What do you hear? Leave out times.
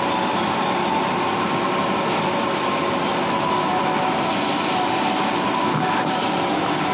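Automatic car wash heard from inside the car: water spray hissing against the windows and body over the steady running of the wash machinery and brushes. The spray swells in several waves as the jets sweep past.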